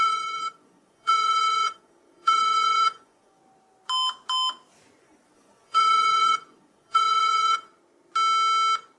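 HP ProDesk 600 G2 Mini's internal speaker sounding a BIOS beep code at power-on: three long beeps, then two short, slightly lower beeps, then three long beeps again as the pattern repeats. This three-then-two code marks a memory-initialization error.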